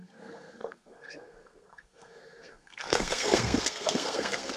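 A hooked brown trout thrashing at the surface, splashing water for about two seconds, starting about three seconds in.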